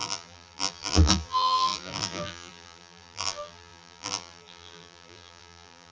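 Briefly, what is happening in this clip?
Irregular clicks and keystrokes from a computer keyboard and mouse, some with a dull thud.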